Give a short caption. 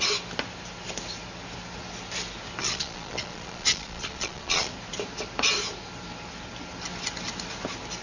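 Knife knocking and scraping on a cutting board while small gizzard shad are cleaned and cut for sashimi: irregular sharp clicks and taps over a steady low hum.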